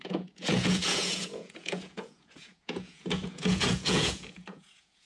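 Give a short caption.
Plastic trim cover and hand tools being handled: scattered clicks and knocks.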